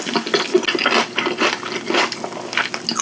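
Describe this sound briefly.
Close-miked wet eating sounds of raw king crab: slurping and sucking meat from the legs, chewing and lip smacks, as a run of irregular sharp wet clicks.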